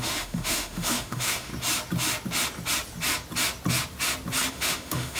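Paper towel rubbing sealer onto a walnut pencil blank on the lathe, in quick, even back-and-forth strokes about two or three times a second.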